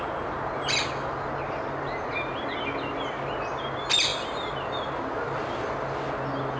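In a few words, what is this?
parakeet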